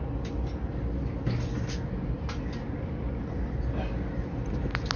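Handling noise of a plastic Nerf blaster kit: scattered light clicks and knocks, then a quick run of sharper clicks near the end as small hard parts on the table are moved.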